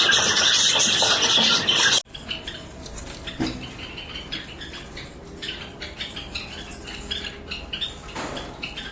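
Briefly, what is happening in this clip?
An aviary full of cockatiels and other small caged birds chirping and squawking loudly and continuously.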